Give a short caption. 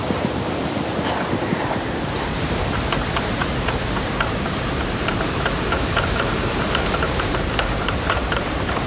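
Storm wind blowing hard and steadily.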